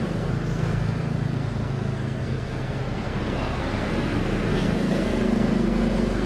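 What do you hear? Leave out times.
Steady road-traffic engine noise.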